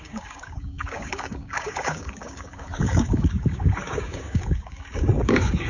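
Water splashing as a hooked jack thrashes at the surface beside the boat. About two and a half seconds in, loud irregular rumbling of wind and handling noise on the phone's microphone takes over.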